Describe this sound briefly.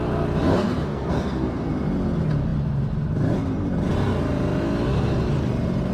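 Aprilia RS250 two-stroke V-twin racing motorcycle engine running.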